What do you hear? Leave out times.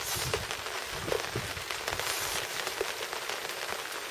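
Light rain pattering on a boat, a steady hiss with fine scattered ticks, under irregular low thumps.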